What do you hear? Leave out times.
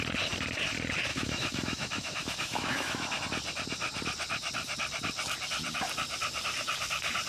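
A pocket American Bully dog panting rapidly and steadily with its mouth open and tongue out.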